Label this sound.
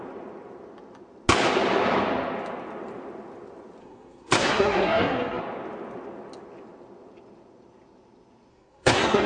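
gunshot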